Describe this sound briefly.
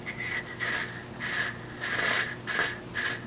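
Short hissing squirts from an aerosol can of contact cleaner sprayed through its straw into a scratchy amp potentiometer to clean it, about seven bursts in quick succession.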